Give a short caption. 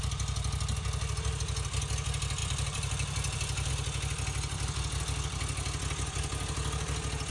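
Moto Guzzi V85 TT's 853 cc air-cooled transverse V-twin idling steadily.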